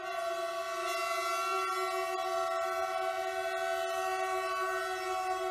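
Horns of several locomotives sounding together, held as one long steady chord, with some of the tones shifting slightly in pitch a second or so in.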